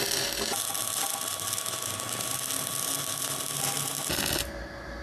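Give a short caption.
Stick (SMAW) electrode arc welding powered by a JASIC NovoArc 200K inverter welder.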